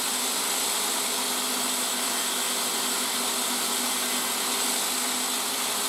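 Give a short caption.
Bench-clamped electric rotary tool spinning a felt buffing wheel, running steadily with a constant hum and high whine, while the edge of a leather sheath is burnished against the wheel.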